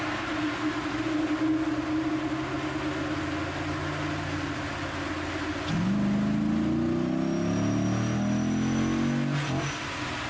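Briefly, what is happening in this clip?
2010 Dodge Ram's 5.7L Hemi V8, fitted with a cold air intake, running on a chassis dyno.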